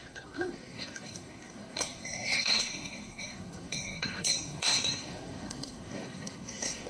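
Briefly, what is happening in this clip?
Metal fork scraping and clinking against a ceramic plate, with several sharp clinks spread irregularly through.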